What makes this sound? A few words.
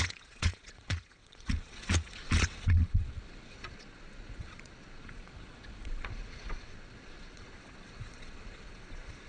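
river rapids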